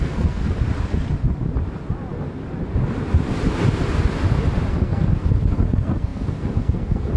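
Wind buffeting the microphone on a ship's deck, over a steady wash of sea noise that swells for a couple of seconds midway.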